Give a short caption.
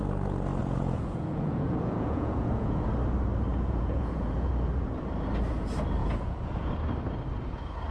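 Peterbilt 362 cabover truck's diesel engine pulling a flatbed trailer, with road and wind noise.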